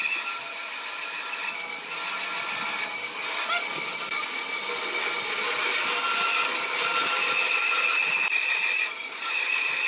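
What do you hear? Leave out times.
Bandsaw running and cutting through a thick pine block, with a steady high whine from the blade under load. It drops off briefly several times as the cut pauses.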